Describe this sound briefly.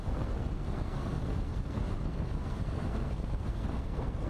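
Steady wind buffeting the microphone of a camera on a powered paraglider in flight, mixed with the drone of the paramotor's engine.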